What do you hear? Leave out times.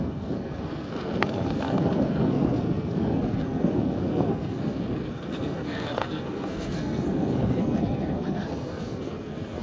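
Outdoor street ambience heard through a moving action camera: wind buffeting the microphone in uneven gusts, with passers-by's voices and traffic in the background.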